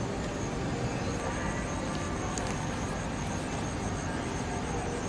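Steady outdoor background rumble, even and unbroken, with a faint steady high-pitched whine above it.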